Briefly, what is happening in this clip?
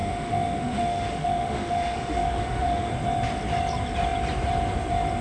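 JR East E231 series electric commuter train approaching.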